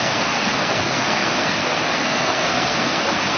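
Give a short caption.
Steady, even hiss from a pot of water heating a retort pouch over the cooking heat.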